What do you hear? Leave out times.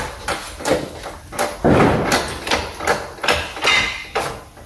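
Scattered clicks and metal knocks from an engine hanging on chains from a workshop engine crane as it is lifted off its stand.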